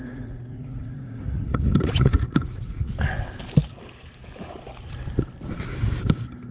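A magnet fishing magnet on a rope cast into a pond: rope and handling noise with sharp clicks as it is swung and thrown, then a splash as the magnet lands in the water. A steady low motor hum is heard at first.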